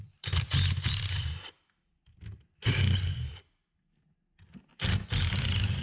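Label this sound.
impact driver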